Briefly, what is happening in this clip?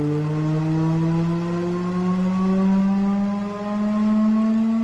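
Mechanical siren on a vintage fire truck winding up.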